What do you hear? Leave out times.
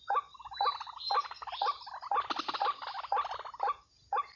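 White-breasted waterhen (ruak-ruak) calling.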